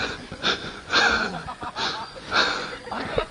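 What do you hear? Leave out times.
Laughter and breathless gasps in short, irregular bursts.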